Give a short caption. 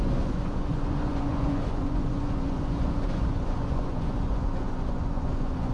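Audi TT RS's turbocharged five-cylinder engine cruising at steady revs, heard from inside the cabin over tyre and road noise. The engine note holds nearly level.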